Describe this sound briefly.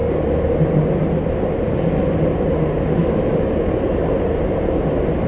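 Running noise of a Tokyu 5050 series electric train, heard inside the car in a tunnel.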